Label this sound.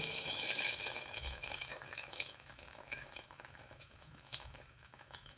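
frying pan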